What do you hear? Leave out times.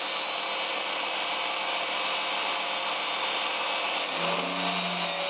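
Electric angle grinder running, a steel knife blade pressed hard against its spinning abrasive disc: a loud, continuous grinding hiss as the blade is ground away in a shower of sparks.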